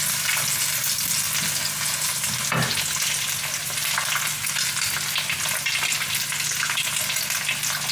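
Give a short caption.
Eggs sizzling in a nonstick frying pan while a spatula stirs and scrapes them, with many small clicks of the spatula against the pan.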